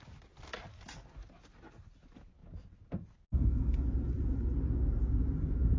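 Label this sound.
car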